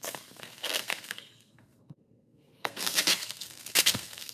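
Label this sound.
plastic film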